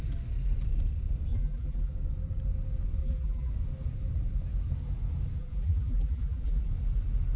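A car being driven: a steady low rumble of engine and road noise.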